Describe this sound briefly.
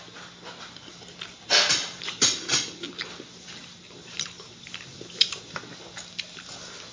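Close-up eating sounds from a whole roast chicken: chewing and mouth clicks.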